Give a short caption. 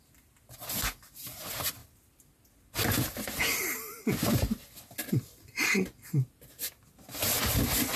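Cardboard box knocked, scraped and rustled by a cat moving about inside it: irregular thumps and scuffs with short quiet gaps between them.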